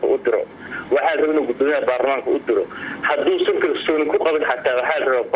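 Speech only: a man talking in Somali, with short pauses between phrases.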